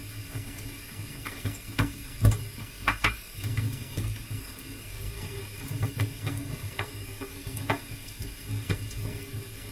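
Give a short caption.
Thin stream of tap water running into a stainless-steel kitchen sink, with scattered splashes and small knocks as a kitten paws at the stream.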